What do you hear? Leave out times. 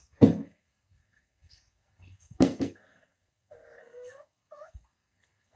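A cat pouncing on a laminate floor.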